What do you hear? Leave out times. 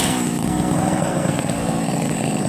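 Backpack brush cutter with a nylon trimmer line running at high throttle while cutting grass.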